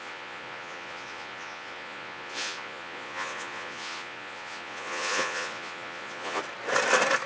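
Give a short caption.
Handling noise of a stretched canvas being shifted and turned on a work table.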